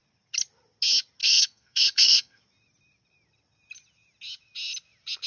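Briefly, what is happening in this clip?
Black francolin calling.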